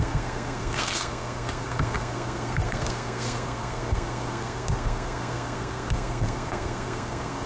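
Computer mouse and keyboard clicks: about nine sharp, isolated clicks, roughly one a second, with two short rustling hisses, over a faint low hum.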